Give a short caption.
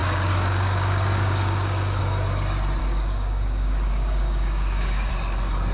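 John Deere tractor's diesel engine running steadily, heard from in and around the cab.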